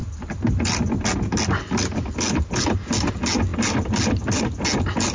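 Hand ratchet with a 7 mm socket clicking in a quick even rhythm, about four clicks a second, as it backs out a small dash-frame bolt.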